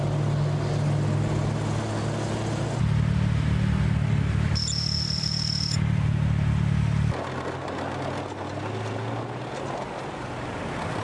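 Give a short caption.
Vehicle engine running through traffic.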